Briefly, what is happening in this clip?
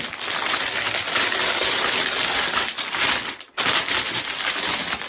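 Clear plastic bag rustling and crinkling as it is pulled off a boxed speaker.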